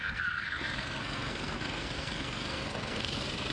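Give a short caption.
Onboard rental go-kart engine running at racing speed with wind on the microphone.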